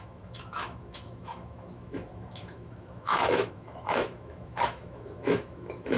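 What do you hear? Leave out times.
Close-miked crunching and chewing of crispy puffed snacks, honey twists and Cheetos, bitten and chewed by mouth: irregular sharp crunches, some bites much louder than the rest.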